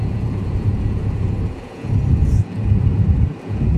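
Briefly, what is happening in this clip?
A vehicle engine idling.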